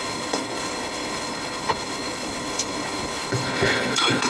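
Small handling noises on a workbench during soldering: a few faint ticks, then a quick run of clicks and rustling near the end as the soldering tools are put down and the next items are picked up.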